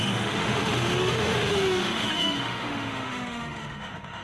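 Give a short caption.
An electric power-tool motor built into the homemade saw table, switched on with a click and running up to speed.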